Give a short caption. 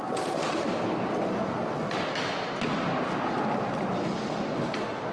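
Skateboard wheels rolling on plywood ramps in a continuous rumble, broken by several sharp clacks and thuds of the board and trucks hitting the ramps and a box.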